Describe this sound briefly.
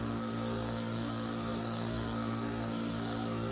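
Tuxing high-pressure PCP air compressor running steadily under load, a continuous motor-and-piston hum, as it charges from an empty gauge toward 3,000 psi.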